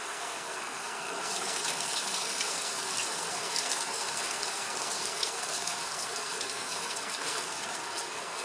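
Water aspirator on a sink tap running: a steady rush of water with a hissing, sputtering edge that grows louder about one and a half seconds in. It is pulling vacuum on the line.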